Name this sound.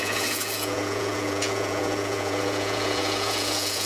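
wood lathe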